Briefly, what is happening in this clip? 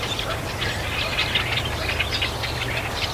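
Many small birds chirping and singing at once, a dense chorus of short overlapping calls, with a low steady rumble underneath for much of the time.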